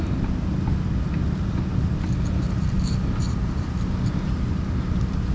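Steady low background rumble with a constant low hum underneath. A few faint light ticks come near the middle, fitting hands working fishing pliers and line.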